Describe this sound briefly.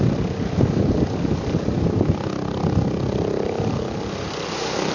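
Airbus H145 twin-turbine helicopter hovering low and settling onto its skids: uneven chopping of the main rotor over a steady high whine from the turbines and the Fenestron tail fan.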